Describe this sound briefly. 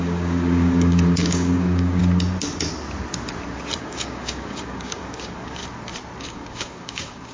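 Small precision screwdriver turning out the tiny M2.5 screws in a netbook's plastic battery bay, with irregular sharp ticks and clicks of the bit on the screw heads and plastic casing.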